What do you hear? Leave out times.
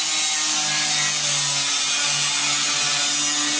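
Electric angle grinder with a cutting disc slicing through a plastic jerrycan.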